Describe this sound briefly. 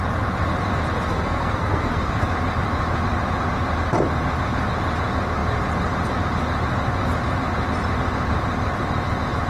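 Crane engine running steadily while holding a suspended load.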